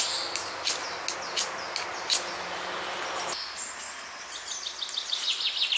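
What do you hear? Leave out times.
Woodland birds singing and chirping throughout.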